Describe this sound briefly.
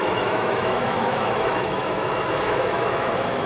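Hand-held gas torch with a long wand burning steadily as its blue flame is played over stainless-steel sink panels and a steel frame, heating them for kosherization.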